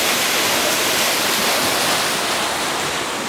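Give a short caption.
Paddle wheels of the paddle steamer Waverley churning the water inside the paddle box: a steady, loud rushing splash.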